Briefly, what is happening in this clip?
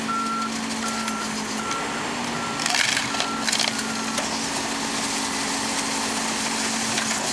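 Rear-loading garbage truck running its compactor: a steady hum from the engine and hydraulics, with knocks, cracks and crunching as the packer blade crushes furniture in the hopper.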